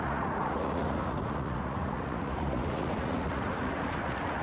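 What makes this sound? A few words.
freight train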